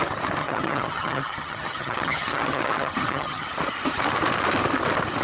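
Rushing wind on the microphone, held out of the window of a moving ÖBB class 5047 diesel railcar, mixed with the running noise of the train on the track; it swells and drops in gusts every second or so.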